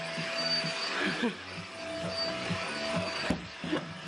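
Canister vacuum cleaner running steadily with a constant whine as its hose nozzle is worked over a couch and up a wall. There is a sharp knock about three and a half seconds in.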